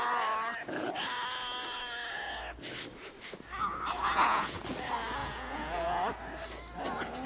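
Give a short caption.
Several Tasmanian devils squabbling, giving wavering, high-pitched whining calls in overlapping bouts.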